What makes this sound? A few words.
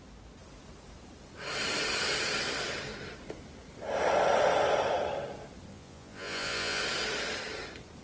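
breathing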